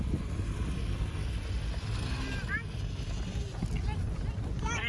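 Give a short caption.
Vehicle engine and tyres running over rough ground.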